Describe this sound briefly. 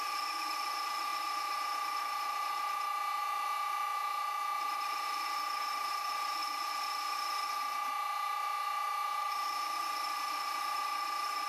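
Vintage Karger lathe running at about 510 RPM from a VFD-driven motor, giving a steady high whine.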